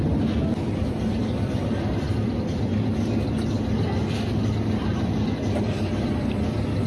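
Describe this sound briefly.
Steady low rumbling hum of supermarket background noise, unbroken throughout.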